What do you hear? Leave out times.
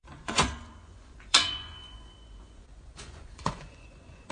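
Several knocks and metallic clinks from a spoked bicycle wheel being handled.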